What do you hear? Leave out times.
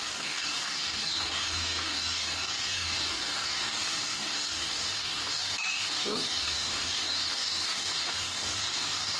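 Strips of marinated chicken and pork jerky deep-frying in oil over low heat: a steady sizzling hiss, with a few sharp clicks.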